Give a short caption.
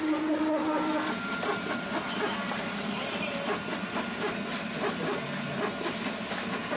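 Titan 3 vinyl cutter running a cutting job on black vinyl.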